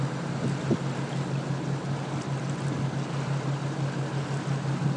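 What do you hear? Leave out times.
Boat motor running steadily, a constant low hum that does not change in pitch, over an even wash of water noise.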